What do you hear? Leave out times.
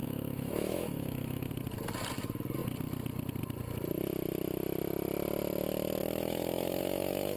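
125cc Zongshen pit bike's single-cylinder four-stroke engine running under way, its pitch rising and falling over and over as the throttle is opened and eased off, with several brief drops in between.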